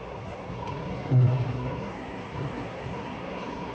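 Steady low rumbling background noise with a faint constant tone, broken by one short, louder low hum about one and a half seconds in.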